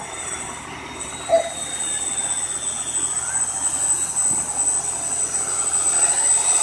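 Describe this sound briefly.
Turnigy Talon quadcopter's four 1650KV brushless motors spinning 8x4.5 propellers in a low hover, a steady buzz with a high whine.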